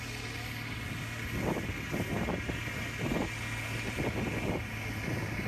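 Diesel tractor engine running hard under load as it drags a tractor-pull sledge, a steady low drone. Irregular low thumps join it from about one and a half seconds in.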